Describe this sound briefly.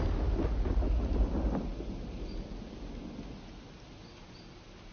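Thunderstorm.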